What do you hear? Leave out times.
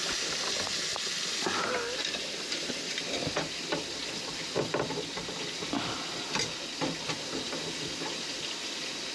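Kitchen faucet running water into the sink and down a drain line just cleared of grease, a steady rush with scattered clinks and knocks.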